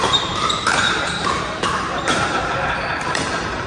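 Pickleball paddles striking a hard plastic pickleball in a doubles rally: several sharp pops, about one a second, echoing in a gymnasium, with a brief high squeak about half a second in and background chatter.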